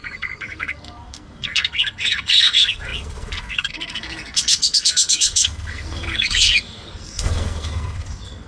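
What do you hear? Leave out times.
Budgerigars chirping and chattering in bursts.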